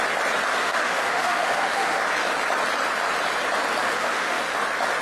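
Audience applauding, a steady dense clapping that starts to fade near the end.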